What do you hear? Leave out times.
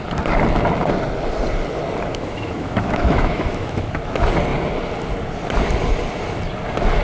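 Longboard wheels rolling over asphalt: a steady rumble with scattered sharp knocks.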